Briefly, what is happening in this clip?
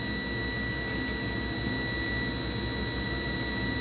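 Table saw running with a steady high tone while ripping a thin strip of trim from a board.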